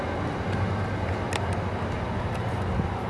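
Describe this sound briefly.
Virginia Railway Express bilevel passenger coaches rolling past on the rails with a steady rumble and wheel clatter. The sound slowly fades as the rear cab car draws away.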